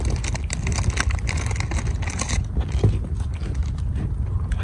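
Wood campfire crackling, with a dense run of small pops and snaps in the first two and a half seconds and a sharper snap about three seconds in, over a steady low rumble.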